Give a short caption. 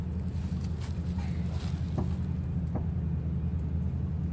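Inside an airliner cabin.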